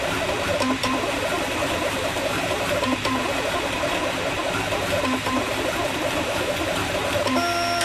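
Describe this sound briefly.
3D printer's stepper motors whining and buzzing in quickly shifting tones as the print head moves through a print.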